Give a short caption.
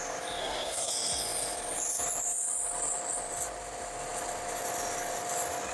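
Benz BZ 8570 700-watt electric high-pressure washer running: a steady motor hum under the hiss of its water jet spraying onto concrete.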